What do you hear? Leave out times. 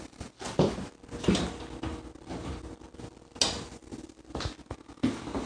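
Handling noise from a handheld phone: scattered short knocks and rustles, over a faint steady hum.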